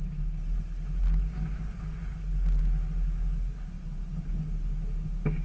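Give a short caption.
Jeep Wrangler TJ engine running at low speed, a steady low rumble, with a few short knocks as it crawls over rock.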